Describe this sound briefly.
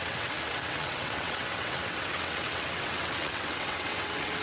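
Kubota ER-447 rice combine harvester running steadily under load: diesel engine and cutting and threshing machinery working through the standing rice at close range.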